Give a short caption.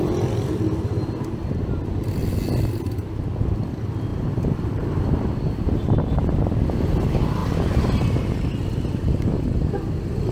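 Busy town street traffic: motorcycle and other vehicle engines passing, with scattered voices and a steady low rumble throughout.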